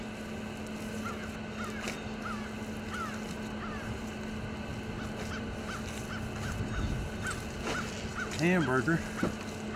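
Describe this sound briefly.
Steady low hum under outdoor background noise.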